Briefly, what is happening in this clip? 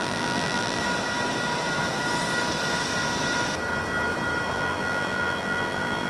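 Adelaide Metro 4000-class electric multiple unit pulling slowly into the station: a steady rumble of wheels on rail under a whine of several steady tones from its traction equipment.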